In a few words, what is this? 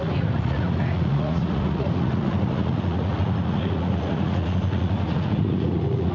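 vehicle engine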